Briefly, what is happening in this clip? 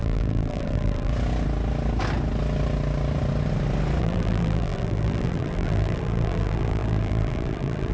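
Off-road vehicle engine running and revving under load as it crawls up a steep, rutted dirt climb, pushed along by several people. The engine pitch rises and falls.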